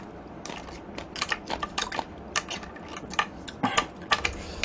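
Ice being crunched between the teeth, close to the microphone: a run of irregular sharp cracks and crunches that starts about half a second in.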